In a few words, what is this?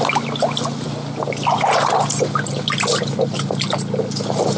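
stream water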